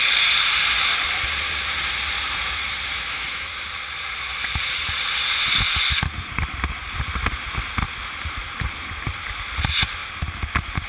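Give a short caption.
Air rushing over the camera microphone during a speed-wing flight.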